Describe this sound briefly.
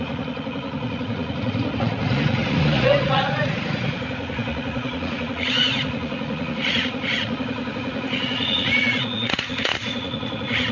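A steady machine hum at one constant pitch runs throughout. Over it, hand tools click and knock on the motorcycle engine's side cover as its bolts are worked loose.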